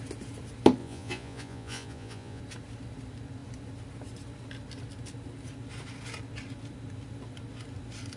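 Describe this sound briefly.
Hands handling paper and cardboard craft materials on a work table: soft rubbing and rustling.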